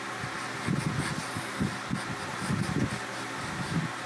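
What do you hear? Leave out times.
Soft, irregular low thumps and rubbing from a baby's hands grabbing at a phone close to its microphone, over a faint steady hiss.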